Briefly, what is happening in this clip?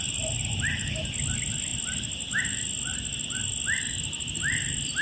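Riverbank insect chorus at dusk, a steady high-pitched drone.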